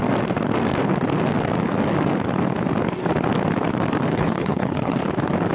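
Steady rushing wind noise on the microphone of a bike-mounted camera while riding into a cold, gusty wind.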